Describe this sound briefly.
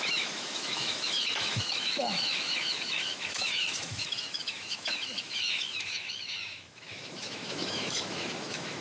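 Sharp, irregular knocks of ice axes and crampons biting into an ice wall, with birds chirping in the background.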